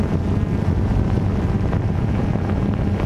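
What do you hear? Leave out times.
DJI Phantom 2 quadcopter's four motors and propellers running in flight, heard up close from the camera it carries: a loud, steady buzz of several overlapping tones that waver slightly in pitch as the motors adjust speed.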